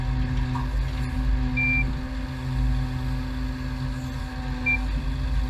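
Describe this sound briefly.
Diesel engine of an eight-wheel grab lorry running steadily while its hydraulic grab crane is worked from the control levers, the low hum rising and falling.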